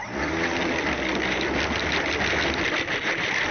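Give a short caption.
RC plane's motor and propeller running at high power, heard close up from an onboard camera as the plane taxis on ski-fitted undercarriage over snow.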